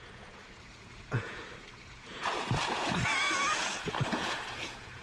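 A person jumping into a lake: a splash about three seconds in, with water spattering and settling for a second or so after.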